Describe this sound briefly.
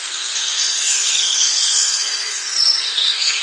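Woodland songbirds singing: several birds overlap in quick chirps, whistles and trills over a steady high hiss.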